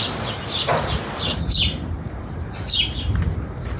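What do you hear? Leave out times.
Small birds chirping over and over in short, high notes, with a few soft knocks in between.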